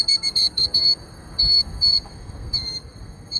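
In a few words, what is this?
killdeer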